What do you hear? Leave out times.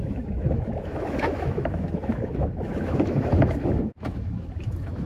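Wind buffeting the microphone and choppy water slapping against the hull of a small drifting boat, rising and falling unevenly, with three brief dropouts where the footage is cut.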